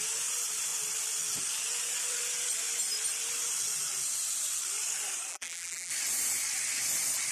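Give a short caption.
Angle grinder running with a wire cup brush, scouring rust off a steel adze head.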